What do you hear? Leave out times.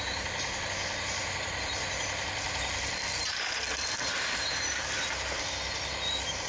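Doosan DX140 wheeled excavator's diesel engine running steadily under working load as it digs and swings, with a faint steady high whine.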